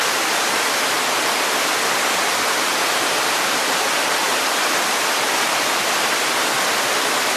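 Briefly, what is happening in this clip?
Tsukimachi Falls, a waterfall pouring down a rock face into its pool, giving an even, unbroken rush of falling water.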